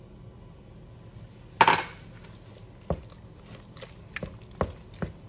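Wooden spatula knocking against the sides of a stainless steel pot while mixing mashed potatoes, about six sharp knocks in the second half. A louder ringing clank about one and a half seconds in is the loudest sound.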